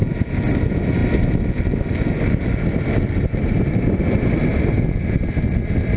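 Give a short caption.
Suzuki GSF600 Bandit's inline-four engine running at a steady road speed, mixed with a steady rush of wind over the microphone.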